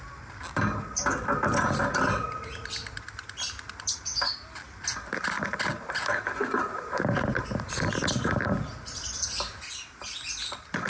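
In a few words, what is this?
lovebird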